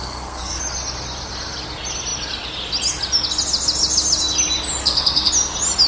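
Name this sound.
songbird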